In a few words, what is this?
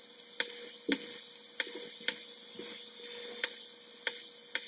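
IPL hair remover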